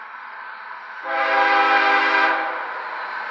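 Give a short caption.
Air horn of an approaching CSX GE ES44AH diesel locomotive sounding a chord.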